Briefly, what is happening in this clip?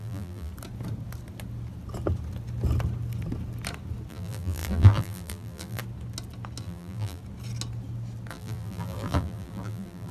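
Chinchillas gnawing apple wood sticks: quick, irregular little clicks and crunches of teeth on wood.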